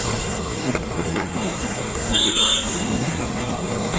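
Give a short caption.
Onboard sound of a motorcycle riding through city traffic.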